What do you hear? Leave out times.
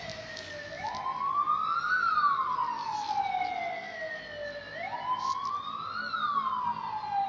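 Siren wailing.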